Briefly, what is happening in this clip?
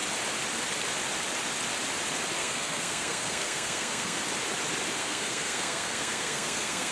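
Waterfall rushing steadily: an even, unbroken hiss of falling water with no change in level.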